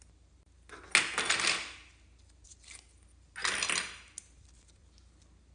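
Clear glitter slime being squeezed and pulled by hand over a tray of foam beads and other slimes: two short bursts of sticky handling noise about two seconds apart, the first the louder, with a few light clicks near the start.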